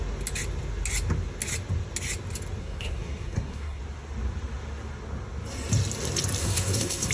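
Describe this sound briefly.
Potatoes being peeled by hand.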